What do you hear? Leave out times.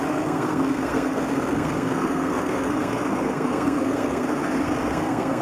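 Hwacheon VT 4500 vertical turning lathe turning a large SM490A steel ring at an 18 mm depth of cut with coolant flowing: steady cutting noise over a machine hum.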